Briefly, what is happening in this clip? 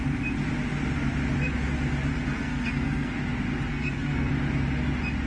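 Handheld induction brazing heater running steadily while it heats a copper tube joint to brazing temperature.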